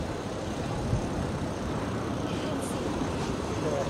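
Steady outdoor background noise with faint, indistinct voices, and a small high tick a little before three seconds in.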